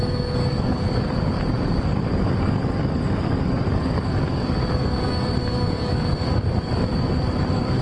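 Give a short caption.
Radio-controlled model airplane in flight, heard from its onboard camera: the motor and propeller run steadily with a high whine that shifts slightly up and down in pitch a few times, over a constant rush of air.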